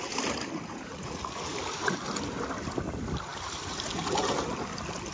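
Wind buffeting the microphone over choppy water lapping against a boat's hull.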